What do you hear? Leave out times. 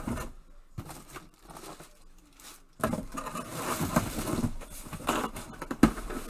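Cardboard boxes and packaging being handled.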